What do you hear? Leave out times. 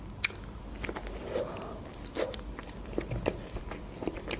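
Close-miked chewing and biting of sausage: scattered soft, wet mouth clicks and crackles.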